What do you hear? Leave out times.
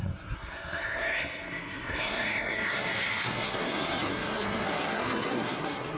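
Eurofighter Typhoon's twin EJ200 jet engines as the fighter passes low on approach with its gear down.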